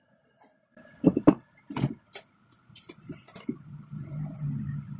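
A few sharp knocks and clicks from tools and wire being handled on a workbench, starting about a second in, followed by softer, continuous handling noise.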